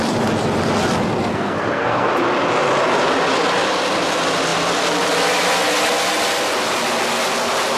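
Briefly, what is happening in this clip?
A pack of NASCAR Craftsman Truck Series race trucks running at speed past the grandstand, their V8 engines making one loud, dense wall of sound with engine notes rising and falling as trucks pass.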